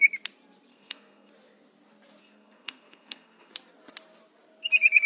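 Caged sirtu songbird singing a rapid, even trill of one repeated high whistled note, which breaks off about half a second in. A few faint sharp clicks follow, and the trill starts up again near the end.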